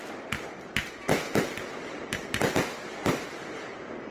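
Aerial fireworks bursting overhead: an irregular run of about ten sharp bangs over a few seconds, several coming in quick succession.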